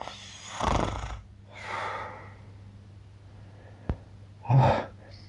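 A man breathing heavily through two long, noisy breaths, then a faint click and a short grunt just before the end.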